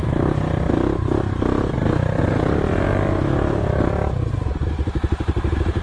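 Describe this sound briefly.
Yamaha WR155 single-cylinder motorcycle engine running under load on a rough trail, with frequent knocks and clatter.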